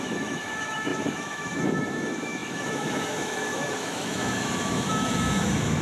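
City road traffic with engines growing louder near the end, and a thin, steady siren tone held above it from an approaching emergency vehicle.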